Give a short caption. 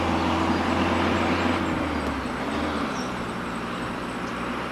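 Motor vehicle engines idling and running slowly nearby as a steady hum.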